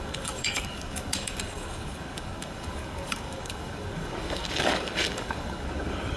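Piston ring expander pliers clicking as their jaws are set and squeezed onto the rings of a MAN D2866 diesel piston: a few light metallic clicks, the loudest about four and a half seconds in.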